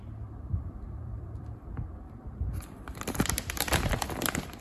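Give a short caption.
Shiny plastic snack packet crinkling as it is handled and turned over in the hands. It comes in spells.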